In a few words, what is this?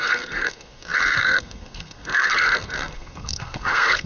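fishing reel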